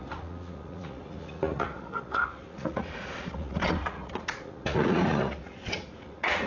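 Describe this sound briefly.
Knocks and clicks of a single-serve pod coffee maker being handled.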